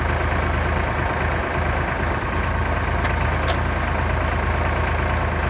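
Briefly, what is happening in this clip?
Kioti tractor's diesel engine running at a steady speed, powering the hydraulic log loader on the trailer.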